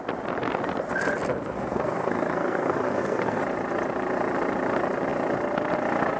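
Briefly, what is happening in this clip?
Go-kart engine running hard, heard from on board.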